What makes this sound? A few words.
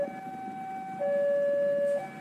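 level crossing alarm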